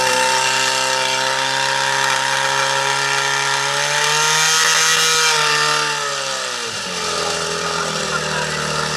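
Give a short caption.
Portable fire pump engine running at a steady fast idle.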